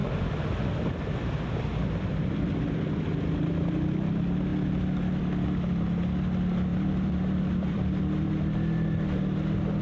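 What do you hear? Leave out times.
ATV engine held at high revs.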